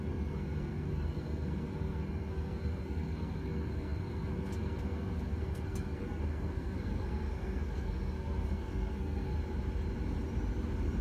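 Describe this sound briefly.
Airliner jet engines at taxi power, heard inside the passenger cabin: a steady low hum with a faint high whine.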